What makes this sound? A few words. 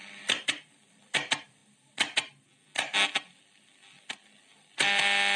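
radio buttons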